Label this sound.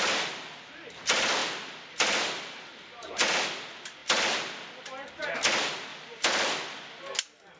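submachine gun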